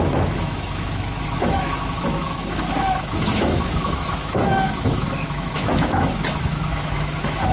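Metal truss tower sections knocking and clanking against each other and the pickup's rack as they are lifted and slid onto the truck: about seven sharp knocks, the loudest near the middle, over a steady low hum.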